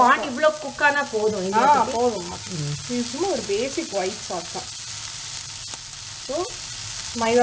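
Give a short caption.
Corn and capsicum frying in a nonstick pan with a steady sizzle, stirred and scraped with a wooden spatula. Wavering pitched sounds come and go over the sizzle.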